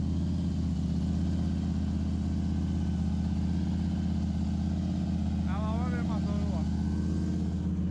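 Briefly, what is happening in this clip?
Big supercharged V8 of a classic muscle car, its blower standing up through the hood, running loud and steady as the car pulls slowly away.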